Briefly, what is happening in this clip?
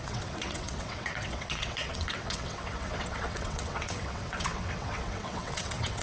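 Raw potato pieces deep-frying in a pan of hot oil, sizzling with a dense, irregular crackle as more pieces are dropped into the oil by hand.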